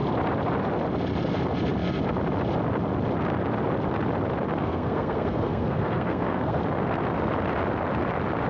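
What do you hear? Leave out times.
Wind noise on the microphone of a moving motorcycle, over its engine running at a steady pace.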